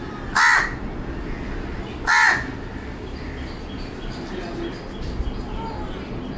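Crow cawing twice: two short, loud caws about a second and a half apart.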